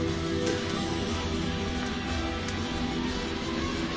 jefferson square, then soundgarden record shop
street sounds, soundgarden
Syracuse, NY, USA, 30 January, 02:08